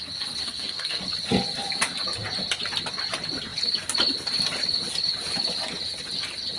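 Piglets feeding from a bowl: irregular chomping, snuffling and knocks at the bowl, with a brief grunt about a second in. A steady, high insect chirr, like crickets, runs underneath.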